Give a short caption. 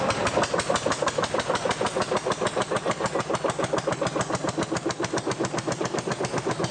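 Old farm tractor engine chugging at a steady, even beat while pulling a decorated wagon.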